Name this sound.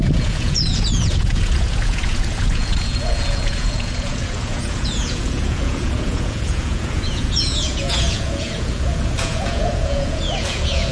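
bird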